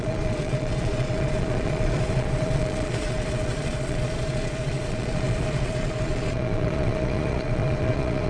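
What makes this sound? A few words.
welding machine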